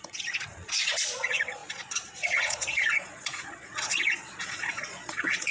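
Budgerigar soft chirping: a loose, irregular run of short, high chirps, the contented sound of a happy bird that is not stressed or scared.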